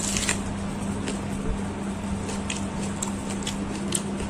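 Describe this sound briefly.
Eating sounds: fingers mixing rice and fish curry on a steel plate and a mouth chewing.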